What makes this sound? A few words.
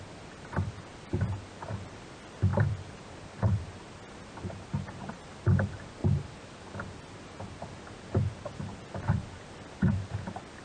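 kayak hull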